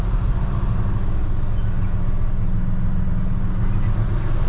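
Mack Anthem semi tractor's diesel engine running steadily at low revs, a deep even hum heard from inside the cab.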